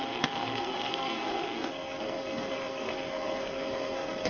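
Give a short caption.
HO-scale model Shay locomotive running, its electric motor and geared drive giving a steady hum and whine whose pitch shifts a couple of times, with a few scattered clicks.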